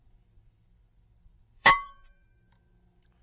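A single shot from an AGT Vulcan 3 .22 PCP air rifle with a 700 mm barrel: one sharp report about two seconds in, followed by a brief ring.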